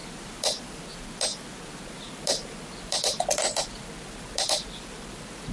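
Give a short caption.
Typing on a computer keyboard.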